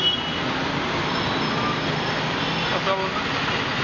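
Steady road traffic noise from a busy street, with a brief high horn toot just after the start.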